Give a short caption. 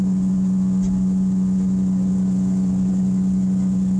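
Evinrude E-TEC 115 two-stroke outboard running steadily at speed under load.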